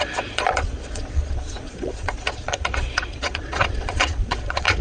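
Irregular small clicks and ticks of a plastic knob on a Thule Hull-a-Port Aero kayak rack being screwed by hand onto its threaded mounting bolt, with the hard plastic rack body clicking under the fingers.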